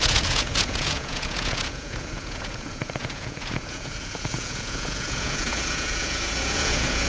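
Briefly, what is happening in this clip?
Suzuki V-Strom 650's 645 cc V-twin running as the bike is ridden on a gravel trail, under a steady rush of noise with frequent sharp clicks of gravel under the tyres.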